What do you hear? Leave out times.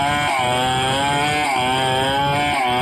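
Stihl 070 two-stroke chainsaw running at high revs under load while ripping a log lengthwise into planks.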